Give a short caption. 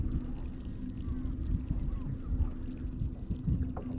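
Wind buffeting the microphone and water slapping against the hull of a small boat drifting at sea, over a steady low hum.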